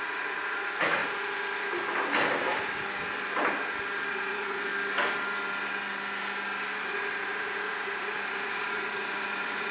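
ZCJK4-15 concrete block-making machine running, its electric motor and drive giving a steady hum. Four sharp metal knocks come in the first half, about one every second and a half, then the hum carries on alone.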